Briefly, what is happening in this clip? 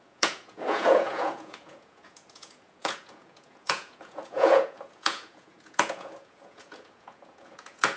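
Plastic clips of a Gateway W340UA laptop's LCD bezel clicking and snapping as the bezel is pried off by hand, with the plastic creaking in several louder stretches.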